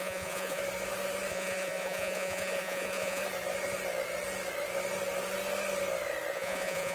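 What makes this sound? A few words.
hand mixer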